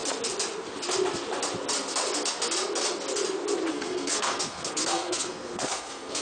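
Buchón Gaditano pouter pigeons cooing over and over in low, wavering coos. Many short sharp taps sound over the coos.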